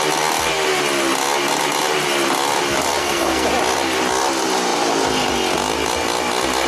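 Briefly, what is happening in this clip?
Vespa Ciao moped's small two-stroke single-cylinder engine running on its first start, its pitch rising and falling again and again as the throttle is worked by hand. The idle is not yet set.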